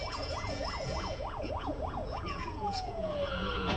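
Police car siren yelping quickly up and down, about three cycles a second, then sliding down in one long falling wail. Near the end comes a sharp crash as the police car collides with another car.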